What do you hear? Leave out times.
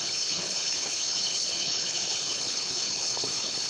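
Shallow stream water trickling and gurgling over rocks, under a steady high-pitched insect chorus.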